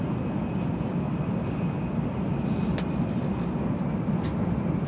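Steady low rumble of a Tokaido Shinkansen running, heard from inside a passenger car, with a couple of faint ticks in the second half.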